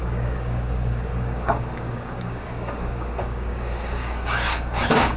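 A steady low hum with a few faint clicks, then rustling and knocking near the end as the cupboard doors and a flashlight are handled close to the microphone.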